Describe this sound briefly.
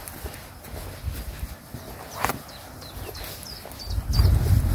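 Footsteps on a soft dirt footpath, irregular steps.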